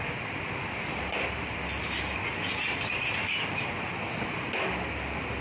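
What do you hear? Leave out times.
Small sauce bowls and a metal ladle clinking against a stainless steel mixing bowl as sauces are tipped in.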